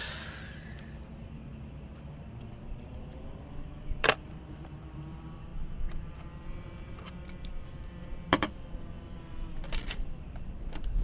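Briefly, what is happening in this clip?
Handheld electric router cutting plywood, shaping the curved cutout of a boat seat bulkhead.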